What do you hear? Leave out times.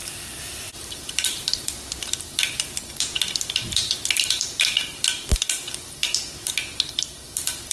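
Mustard, carom and cumin seeds popping and crackling in hot oil as they temper: a quick, irregular scatter of sharp pops with two louder cracks.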